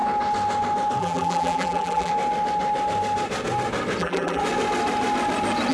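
Steam locomotive (a full-size Thomas the Tank Engine replica) running with its whistle blowing one long steady note, broken off about three seconds in and then sounding again, over the loud rumble of the moving train.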